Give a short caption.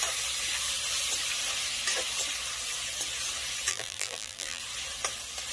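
Chopped tomatoes and onions sizzling in hot oil in a metal wok, stirred with a metal ladle that clinks against the pan several times.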